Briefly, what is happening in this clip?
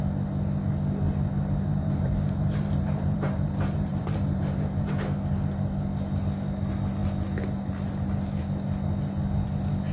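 Several cats crunching dry kibble from stainless steel bowls, with irregular small clicks of teeth and kibble against the metal, over a steady low hum.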